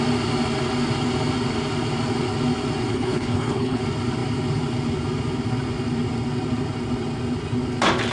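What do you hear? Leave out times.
Kitchen appliance running with a steady hum and rushing noise.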